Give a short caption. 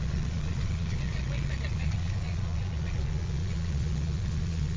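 Single-engine propeller plane's piston engine running with a steady low drone, heard from inside the cabin as it moves on the runway.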